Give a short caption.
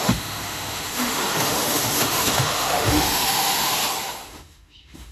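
Henry canister vacuum cleaner running with a steady rushing noise as it sucks sand and grit from the van's carpet.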